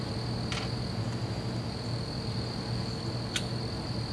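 Crickets trilling steadily in an evening insect chorus, with a couple of faint clicks about a second in and again near the end.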